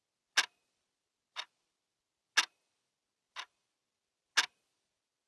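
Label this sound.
clock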